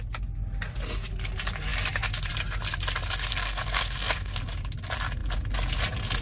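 Plastic wrapper of a sealed Skittles packet crinkling in the hand as it is turned and squeezed, a dense run of crackles starting about half a second in.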